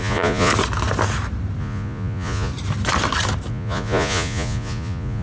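Pages of a handmade paper journal being turned and handled: faint, brief paper rustles, a cluster in the first second and a half and a few more after about three seconds.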